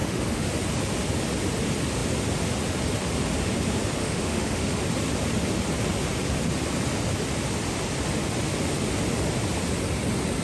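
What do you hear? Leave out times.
River in flood: a torrent of muddy floodwater carrying stones and debris, heard as a loud, steady rushing noise that does not let up.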